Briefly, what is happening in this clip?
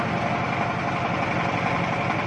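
Home-built belt-driven circular sawmill running steadily while its blade rips a teak log lengthwise.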